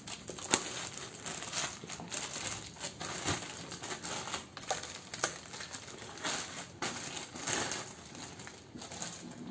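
A small plastic bag crinkling and rustling in the hands as a plastic blender lid is drawn out of it. The rustles are faint and irregular, with scattered small clicks.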